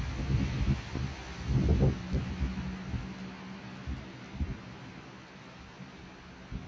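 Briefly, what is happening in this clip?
Torrential rain in a storm, a steady hiss.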